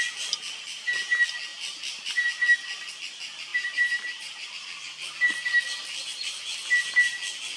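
Chestnut-winged cuckoo calling: a short, clear whistled note, often doubled, repeated six times at about one-and-a-half-second intervals. Under the calls runs a continuous high, rapidly pulsing buzz.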